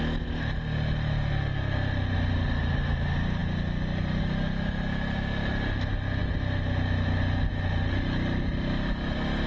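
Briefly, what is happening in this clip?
Onboard sound of an adventure motorcycle's V-twin engine running at road speed. Its pitch slowly rises and falls as the revs change, with steady rushing wind noise over the microphone.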